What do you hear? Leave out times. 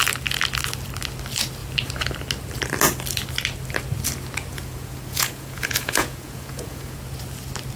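Plastic piping bag crinkling and crackling in the hand as it is squeezed and its tip scraped through slime in a glass bowl.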